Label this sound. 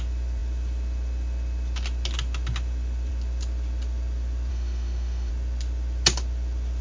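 computer keyboard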